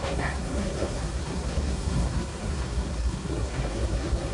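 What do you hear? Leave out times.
Disneyland Railroad steam train rolling along the track, heard from an open passenger car: a steady low rumble with people's voices over it.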